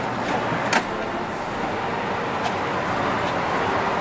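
A Humvee seat being unlatched and lifted out: one sharp click about a second in, then a few faint knocks, over a steady background rush.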